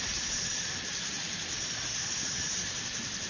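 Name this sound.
insects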